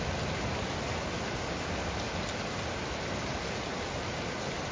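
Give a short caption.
Rain falling steadily during a thunderstorm, an even hiss that eases off very slightly over the stretch.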